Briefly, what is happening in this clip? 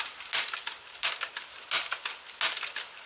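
Rainwater dripping onto a hard surface.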